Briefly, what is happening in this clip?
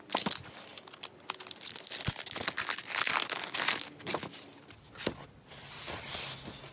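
Clear plastic album wrapping crinkling and tearing, mixed with glossy photobook pages rustling as they are handled.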